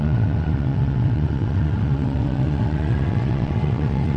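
Tractor engine running steadily under load, heard from inside the cab while pulling a plough: a constant low drone with a faint high whine over it.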